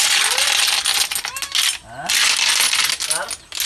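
Cooked sikad-sikad sea-snail shells clinking and clattering as a metal ladle scoops them from a metal pot into a serving dish. The clatter comes in runs, with short pauses about halfway through and near the end.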